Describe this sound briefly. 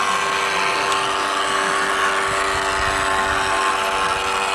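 Electric motor of a radio-controlled model boat running at speed.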